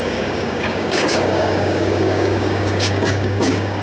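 Steady low hum of running machinery, with a few short knocks about a second in and twice near the end as a wooden plank ramp is handled on concrete steps.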